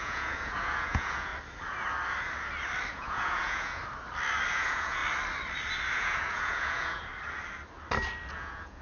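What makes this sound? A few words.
crow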